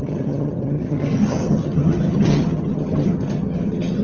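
Inside a MAZ-105 articulated city bus underway, its engine and drivetrain humming steadily. About one and a half seconds in, a louder rattle with a couple of knocks.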